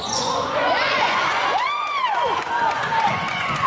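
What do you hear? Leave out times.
Basketball dribbled on a gym's hardwood floor, with spectators talking and calling out in the echoing hall.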